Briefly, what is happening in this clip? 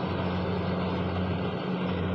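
Kubota DC-70G crawler combine harvester running under load as it cuts rice: a steady diesel engine hum mixed with the noise of its cutter and threshing drum.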